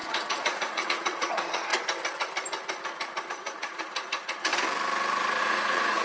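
Go-kart's small single-cylinder engine idling with an even putt. About two-thirds of the way through it picks up to a louder, steadier run as the kart pulls away across the grass.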